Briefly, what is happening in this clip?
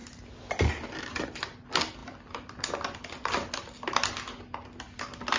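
Clear plastic packaging crinkling and small plastic toy doctor-kit pieces clicking and clattering as they are handled, a dense run of crackles with brief lulls.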